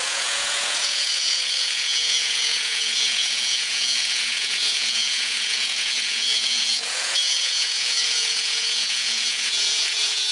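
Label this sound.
angle grinder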